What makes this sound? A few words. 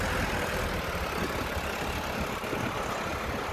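tractor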